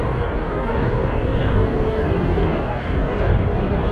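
Jet airliner engines heard from nearby, a loud, steady rumble with a faint whine that drifts slightly in pitch.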